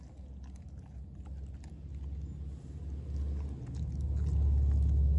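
A blue Staffordshire bull terrier gnawing a rack of raw beef rib bones, making small scattered crunching clicks. Under it a low rumble builds and is loud in the second half.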